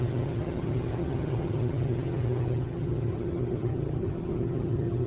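Staten Island Ferry's engines and on-board machinery running steadily: a deep, even drone with a steady higher tone above it.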